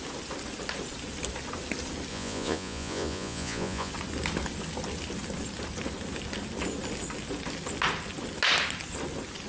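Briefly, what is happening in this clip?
Steady rain with a low rumble underneath, and a wood fire crackling: about a dozen sharp pops of burning logs, bunched in two spells.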